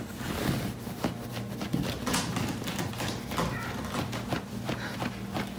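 Kittens scrambling on a carpeted cat tree: irregular soft thumps and claw scratches as they climb the posts and jump between platforms, over a faint steady low hum.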